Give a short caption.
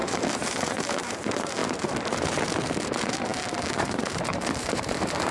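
Many fireworks going off at once across a city: a continuous crackle of bangs and pops.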